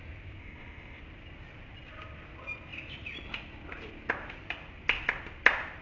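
Irregular sharp slaps, a few at first and then more often, the loudest about five and a half seconds in, with a few faint chirps just before them.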